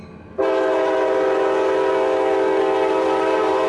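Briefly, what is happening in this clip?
A crossing bell rings faintly.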